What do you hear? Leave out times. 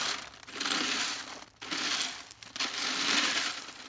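A hand raking clumped dirt, pebbles and wood bits across a wire-mesh sifting screen.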